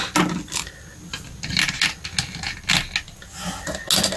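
Small hand tools being handled on a cutting mat: multimeter probes and side-cutting snips clicking and tapping, with one sharper click about four seconds in.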